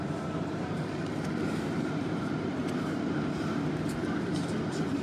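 Steady low hum and hiss of background machine noise, with a few faint clicks from trading cards being handled.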